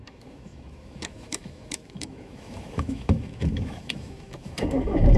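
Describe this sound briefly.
A series of light clicks.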